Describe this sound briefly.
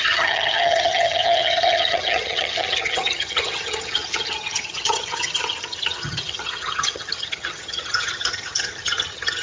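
Cold water poured from a glass measuring jug into a tall drinking glass.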